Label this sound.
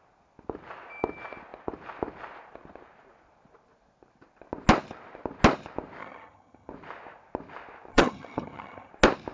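rifle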